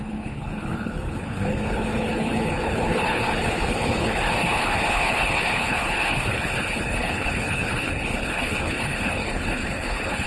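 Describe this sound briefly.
Can-Am Outlander 800's V-twin ATV engine speeding up and running hard, with heavy wind rush over the helmet camera at its loudest.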